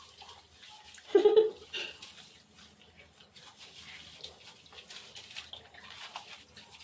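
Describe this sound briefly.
Hands lathering shampoo into a wet Shih Tzu's coat, a faint wet squishing and crackling of soapy fur.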